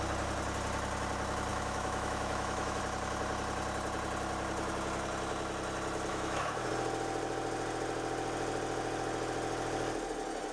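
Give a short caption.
Yamaha D201KH marine diesel engine running steadily, first at idle.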